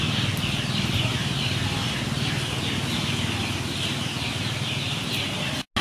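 A bird calling in quick repeated short falling notes over a low steady hum. The sound cuts out for a moment about five and a half seconds in.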